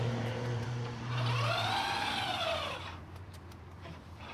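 Slide-out wheelchair ramp of a BraunAbility minivan conversion being pushed by hand along its track under the floor, making a scraping whine that rises and then falls in pitch as the ramp speeds up and slows over one stroke. A second stroke starts at the very end.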